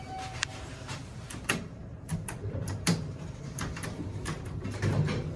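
An elevator's held chime tone ends about a second in. Then come a string of light clicks and taps, among them a car-panel floor button being pressed, and a low hum near the end as the sliding doors start to close.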